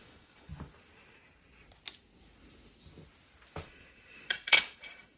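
Scattered clicks and light knocks of small drawer-assembly parts being handled and set down, with the sharpest click about four and a half seconds in.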